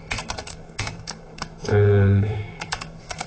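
Typing on a computer keyboard: irregular keystroke clicks as text is entered. About halfway through there is a brief sound from the typist's voice, louder than the keys.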